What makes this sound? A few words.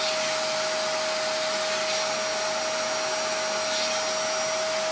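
vacuum cleaner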